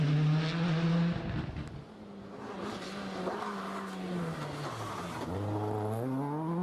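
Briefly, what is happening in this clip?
Rally car engines driven hard, the pitch climbing through each gear and dropping at each change and under braking, as a Hyundai rally car passes.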